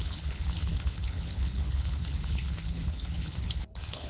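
Sliced onions sizzling in hot oil in a metal karahi: a steady sizzle with faint scattered crackles over a low rumble. It cuts out for an instant near the end.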